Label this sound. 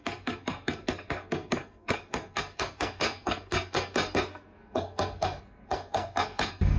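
hammer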